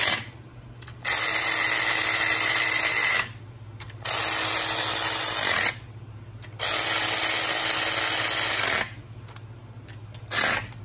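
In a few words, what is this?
electric ratchet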